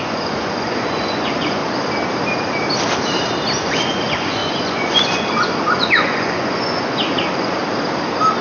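Forest ambience: scattered short bird chirps and calls over a steady high insect drone and a faint even hiss.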